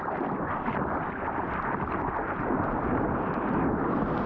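Ocean water rushing and splashing against a board-mounted camera at the surface of the surf, a steady rumbling wash that grows a little louder.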